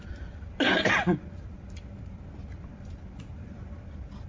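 A person coughing once, briefly, in two or three quick throaty pulses about a second in.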